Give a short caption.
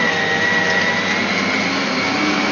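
An electric motor running steadily with a whine.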